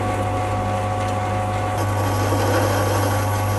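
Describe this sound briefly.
Mini lathe's motor running steadily with a low hum while a twist drill bores into a cold drawn steel pin held in the chuck.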